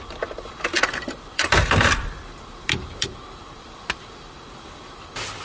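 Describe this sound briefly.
Sleeping bag fabric rustling and swishing as the bag is folded, compressed and stuffed into its stuff sack.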